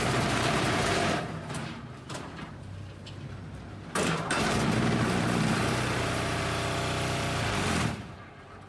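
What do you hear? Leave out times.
QT4-15B concrete block machine working through a moulding cycle. Two spells of loud, steady shaking from its vibration motors.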